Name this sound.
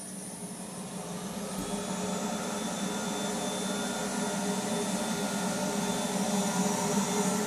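dust extractor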